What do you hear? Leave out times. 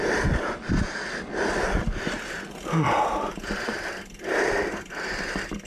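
A mountain biker breathing hard and fast after a climb, quick repeated panting breaths with a couple of voiced gasps.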